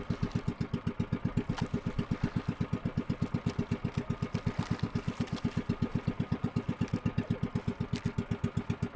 Sound effects > Vehicles
250814 174347 PH Bangka
Bangka (take 1). In the Philippines, Bangka is a small outrigger boat used by people for fishing Here, I’m travelling in one of these small boats with a young cute girl (7 years old) who’s sitting in front of me and laughing some times when the waves splash on the boat, while her father is driving on my back. Please note that I pointed the recorder to the right outrigger of the bangka, so that one can hear the water on it, while the little girl on the front faces to the left microphone, and her father and the motor of the boat face to the right mic. At #1:04, one can hear a bigger boat passing by near us. Recorded in August 2025 with a Zoom H5studio (built-in XY microphones). Fade in/out applied in Audacity.
engine, field-recording, fun, girl, motor, Philippines, sea, soundscape, Tingloy, voice